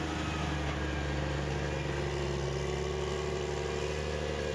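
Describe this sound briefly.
Diesel engine of a Challenger tractor running steadily under load while pushing silage up a clamp.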